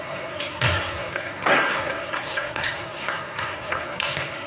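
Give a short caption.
Table tennis rally: the ball clicking off paddles and the table.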